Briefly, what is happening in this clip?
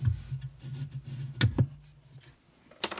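Metal laser engraver frame being handled and shifted on a wooden spoilboard: repeated knocks, clicks and scrapes as it is set down and nudged into place over its feet.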